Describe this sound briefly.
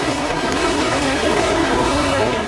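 Rocket engines at liftoff.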